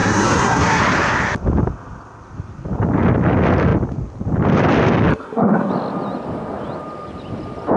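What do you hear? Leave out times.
Distant artillery fire.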